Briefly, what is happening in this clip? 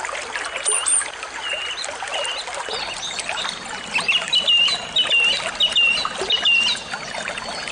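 Small songbirds singing in short, repeated chirping phrases over a steady trickle of running water.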